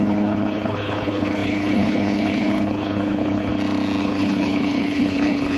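Small two-stroke motorcycle engine running at fairly steady revs.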